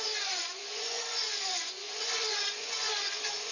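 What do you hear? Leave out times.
Titan variable-speed angle grinder with a carving disc cutting into pine.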